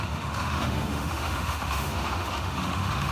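Plastic toy dump truck rolling across a wooden floor: its wheels make a steady low rumble with light rattling.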